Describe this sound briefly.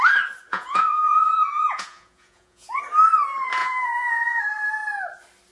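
A toddler's high-pitched, drawn-out vocalizing: three long held calls rather than words.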